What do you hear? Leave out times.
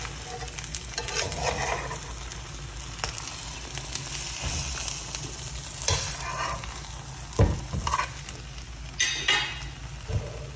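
An omelette sizzling quietly in a nonstick frying pan, with a metal fork clicking and scraping against the pan several times as it lifts the omelette's edge.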